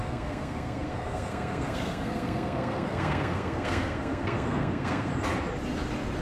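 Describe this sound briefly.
Truck-mounted hydraulic knuckle-boom crane running.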